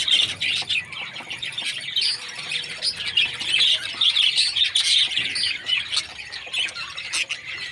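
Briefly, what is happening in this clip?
Several budgerigars in a cage calling without pause: a dense stream of short, high chirps and chatter.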